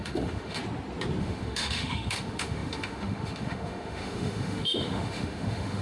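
Screws being taken out of a sewing-machine servo motor's box with a screwdriver: light clicks and taps, then a sharper metallic clink about four and a half seconds in, over a steady low background rumble.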